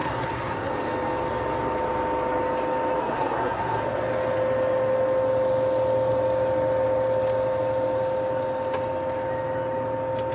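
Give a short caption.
John Deere 24-row corn planter running through the field behind its tractor.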